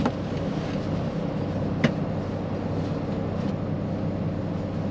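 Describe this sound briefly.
Semi truck's diesel engine running at a steady idle, heard inside the cab.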